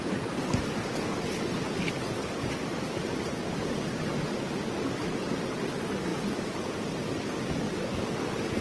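Steady rushing of a fast, shallow river pouring over rocks in whitewater riffles, with a couple of faint ticks.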